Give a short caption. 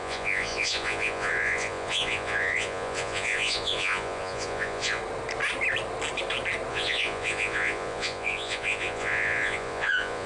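Budgerigar chattering to itself in a soft, mumbled warble: a continuous stream of quick chirps, clicks and short whistled notes. This is the quiet talking a budgie does while perched.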